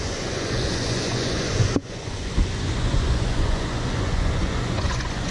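Steady rushing noise of wind buffeting the microphone mixed with moving pond water, with a short break about two seconds in.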